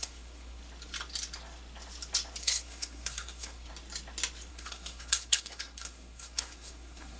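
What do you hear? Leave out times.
Scattered light clicks and taps from small plastic and metal parts being handled as a CD player's laser pickup assembly is worked loose, over a steady low hum.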